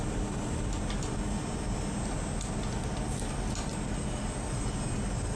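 Steady hum and air noise from the equipment in a CT scanner room, with a few faint light clicks.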